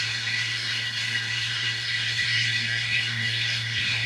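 PMD Clean Pro RQ facial cleansing brush running with a steady buzz while it works a foaming cleanser into a lather on the face.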